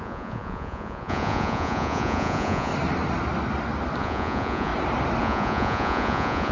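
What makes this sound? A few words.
traffic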